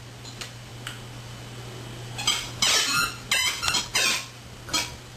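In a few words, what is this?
squeaky toy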